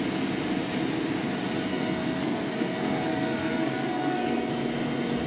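CNC lathe running: the spindle spinning the workpiece while the tool cuts, a steady whir with a high whine. The turning insert has no chip breaker, so the chip comes off in long unbroken strings.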